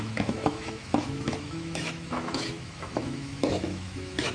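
Spatula stirring chopped onions, bell peppers and sliced green chilies sautéing in butter in a wok: a sizzle with frequent sharp clicks and scrapes of the spatula against the pan.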